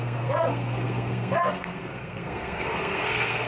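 A small dog yipping three times in quick, high, whiny calls about a second apart.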